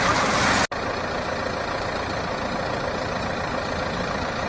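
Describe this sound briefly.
Steady road and outdoor noise with no engine or voice standing out.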